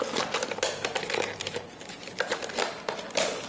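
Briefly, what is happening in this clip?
Cardboard box and plastic packaging of a miniature figure pack being opened by hand.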